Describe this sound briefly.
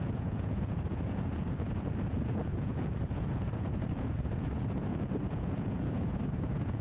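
Loud, steady wind rush buffeting the phone's microphone from a vehicle moving at speed, mixed with road noise.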